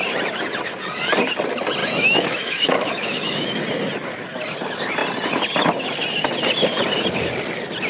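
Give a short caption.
Electric motors of radio-controlled monster trucks whining at speed, the high whine rising and falling as the drivers work the throttle, with scattered knocks as the trucks hit the dirt and jumps.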